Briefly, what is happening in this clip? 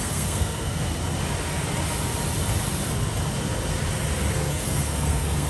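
Meccanotecnica Multiplex gathering machine running: a steady mechanical rumble and clatter that carries on without a break.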